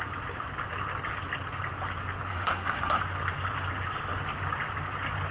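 Wood fire burning in a rocket stove: a steady low rumble with light crackling throughout. About two and a half seconds in, two sharp pops come less than half a second apart.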